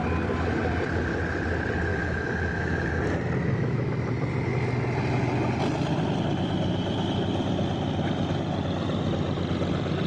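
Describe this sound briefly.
Diesel train engine running loud and steady.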